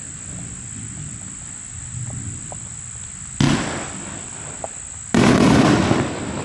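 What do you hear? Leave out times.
A 25-shot consumer fireworks cake (Raccoon Fireworks 'Evil Temptation') firing: loud booming shots, three of them with long ringing tails, plus two rapid strings of about eight sharp pops.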